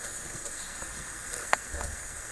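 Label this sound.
mouse click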